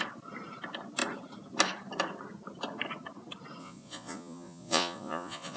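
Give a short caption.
Wooden wall bars knocking and creaking under a person hanging and raising his legs: faint, irregular sharp knocks over a low, steady hum.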